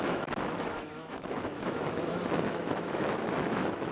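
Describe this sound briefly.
A 125cc dirt bike engine revving up and down as it is ridden hard along a trail, its pitch rising and falling again and again, with wind rushing over the microphone.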